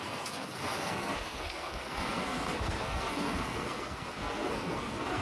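Wind buffeting the microphone outdoors: a steady rushing noise with irregular low gusts.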